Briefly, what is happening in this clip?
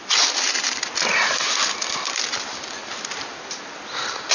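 Fire being lit and fed in a small folding metal fire stand: a few sharp clicks.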